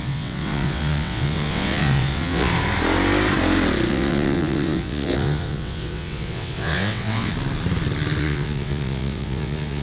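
Motocross dirt bike engines revving, the pitch climbing and falling as the riders accelerate and shift through the gears. The revving is loudest about two to four seconds in.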